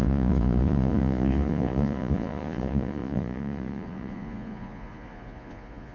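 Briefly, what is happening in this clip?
Loaded open freight wagons rolling past on the rails.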